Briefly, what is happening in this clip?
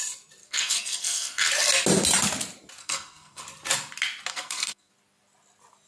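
Metal parts of an aluminium LED flood light knocking, clinking and rattling as the fixture is handled and taken apart. The clanks are irregular, with the loudest clusters late on.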